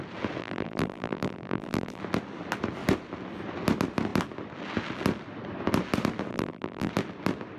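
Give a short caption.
Many fireworks going off at once across a town: a dense, continuous string of bangs and pops from bursting rockets and aerial shells, with spells of crackling hiss.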